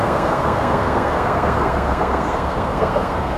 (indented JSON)
{
  "title": "大圳路 Dazun Rd., Zhongli Dist. - traffic sound",
  "date": "2017-08-02 15:02:00",
  "description": "Under the highway, traffic sound\nZoom H2n MS+XY",
  "latitude": "24.99",
  "longitude": "121.23",
  "altitude": "109",
  "timezone": "Asia/Taipei"
}